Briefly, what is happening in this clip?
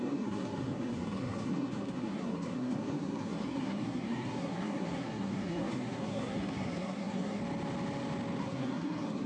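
Fire engine's engine and pump running steadily at one constant pitch while supplying a hose line, with an even rushing hiss of water spray underneath.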